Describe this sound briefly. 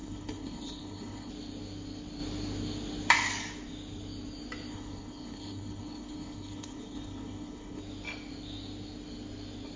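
A metal spoon clinks against a steel pot and a glass dish while chocolate pudding mix is scooped and spread: about seven sharp taps spread through.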